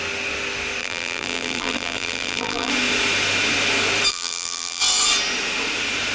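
Table saw running steadily, its blade cutting through a small wooden strip for about a second, roughly three and a half seconds in; a couple of sharp knocks come a couple of seconds before the cut.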